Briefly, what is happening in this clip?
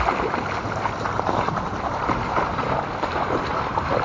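Lake water splashing and sloshing as several dogs swim and paddle close by.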